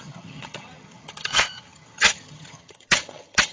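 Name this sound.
rifle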